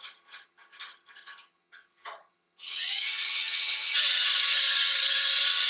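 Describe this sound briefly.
Handheld rotary tool with a sanding drum spinning up and running at a steady high whine as it grinds rust off an iron bar clamped in a vise.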